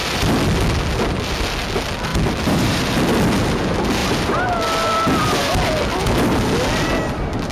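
Fireworks display: many aerial shells bursting at once, a dense, continuous crackle mixed with booms. From about halfway through, high wavering tones rise and fall over the crackle.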